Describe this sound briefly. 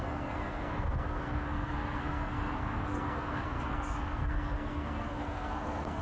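Steady roar of highway traffic with a steady low hum running underneath.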